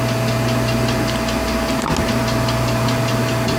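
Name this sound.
laptop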